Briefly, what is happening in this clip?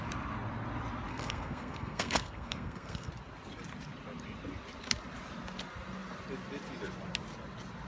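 Close-up chewing of a big sub sandwich, with a few sharp clicks.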